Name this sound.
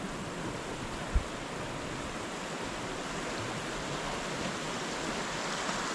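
water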